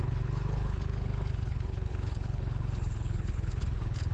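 Wind buffeting the microphone: a steady, loud low rumble that flutters unevenly.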